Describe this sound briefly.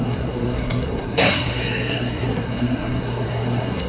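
Wire whisk stirring thick cassava cake batter in a glass bowl, faint and soft over a steady low hum.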